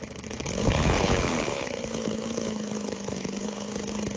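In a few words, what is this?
model engine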